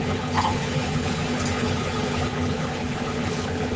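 Steady low whirring hum of kitchen machinery, with a couple of faint light clicks.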